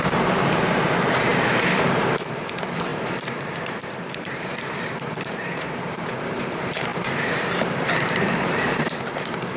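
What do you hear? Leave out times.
Duct tape crackling and crinkling with scattered small clicks as it is pressed and wrapped over the mouth of a plastic bottle.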